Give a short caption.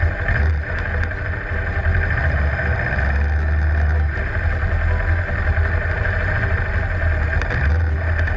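Classic motorcycle engines idling and running at low speed close by: a loud, steady rumble that swells and eases as bikes move.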